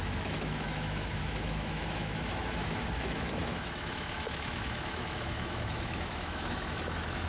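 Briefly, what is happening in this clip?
Jeep driving on a rough dirt road.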